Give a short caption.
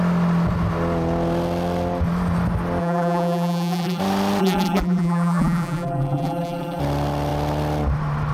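1996 Toyota Celica GT-Four's turbocharged 2.0-litre four-cylinder pulling hard through the gears, heard from outside the car with road noise: the engine note climbs several times, breaking briefly at each gear change.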